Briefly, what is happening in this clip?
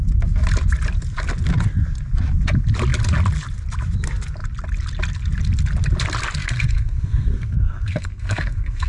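Water sloshing and trickling, over a steady low rumble, with scattered clicks and rustles of a sabiki rig and catch being handled.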